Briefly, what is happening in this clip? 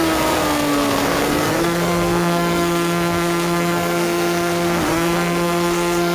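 Electric motor and propeller of a HobbyZone Firebird Freedom RC plane in flight, heard from the plane itself: a steady whine over a constant hiss.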